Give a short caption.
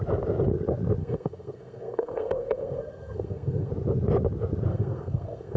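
Muffled underwater noise of a camera held under the sea: a steady low rumble of moving water.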